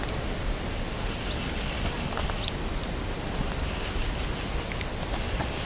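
Spinning reel being cranked on a retrieve: faint soft ticks and brief light whirring, over a low wind rumble on the microphone.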